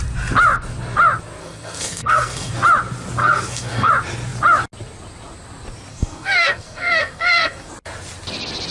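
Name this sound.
bird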